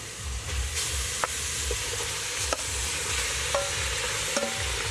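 Chopped pork feet sizzling as they are spooned from a steel bowl into a hot pot, with a steady hiss and a few sharp clinks of the metal spoon against the bowl.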